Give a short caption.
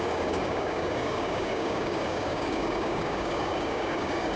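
VIA Rail passenger train passing.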